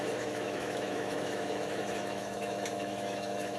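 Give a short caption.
Bosch WFM4030 front-loading washing machine draining ahead of its rinse inter-spin: the drain pump hums steadily with water running through it.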